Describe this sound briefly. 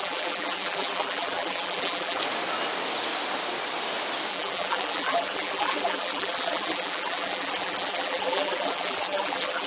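Steady rain falling, an even hiss sprinkled with small drop ticks.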